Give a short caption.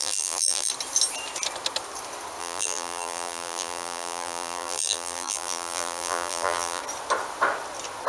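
Steel hand tools clinking and scraping against the metal parts of a bench grinder motor being dismantled.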